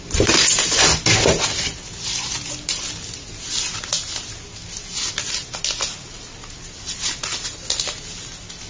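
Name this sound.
slime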